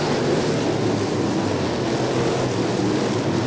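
Several dirt-track street stock race cars running at speed on the oval, a steady dense engine noise.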